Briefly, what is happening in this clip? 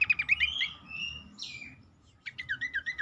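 Caged cingcoang babbler singing.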